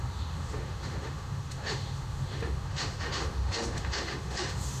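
Short, irregular metal clicks and taps, roughly two a second, starting about two seconds in, as a Toyota Cressida's driveshaft is handled and worked into place under the car, over a steady low hum.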